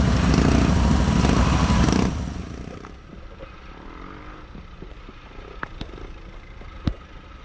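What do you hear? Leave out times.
Off-road vehicle engine running hard.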